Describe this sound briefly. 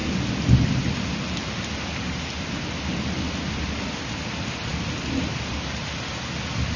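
Steady rain falling on wet grass and puddled ground, an even hiss.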